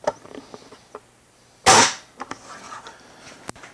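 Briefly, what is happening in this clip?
Hatsan Striker 1000S .177 break-barrel air rifle being worked and fired.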